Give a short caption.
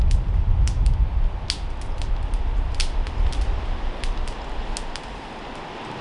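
Small wood campfire crackling, with irregular sharp pops.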